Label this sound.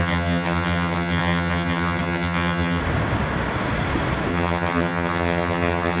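train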